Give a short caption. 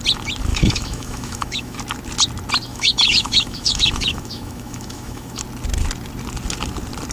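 A flock of Eurasian tree sparrows chirping.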